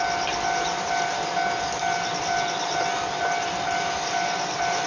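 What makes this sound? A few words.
level crossing alarm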